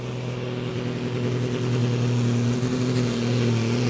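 Super Sport class pulling tractor's tuned diesel engine running hard, a steady drone that grows louder over the first two seconds and then holds.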